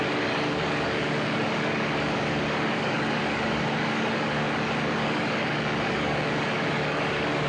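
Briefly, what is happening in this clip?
Large multi-cylinder Perkins diesel engine of a 1250 kVA generator set running steadily at constant speed on test, a deep even drone with a fast regular pulse.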